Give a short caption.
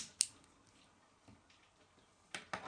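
Plastic K'nex rods and connectors clicking and snapping together, and pieces tapped and set down on a wooden tabletop: scattered sharp clicks and taps.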